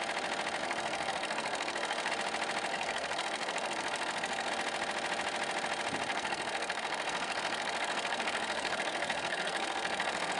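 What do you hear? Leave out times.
Barudan multi-needle commercial embroidery machine running, stitching lettering onto a hooped shirt: a steady, rapid mechanical chatter of needle strokes.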